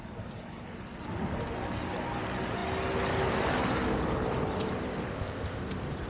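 A motor vehicle driving past, building up about a second in, loudest around the middle, then fading. Wind buffets the microphone underneath.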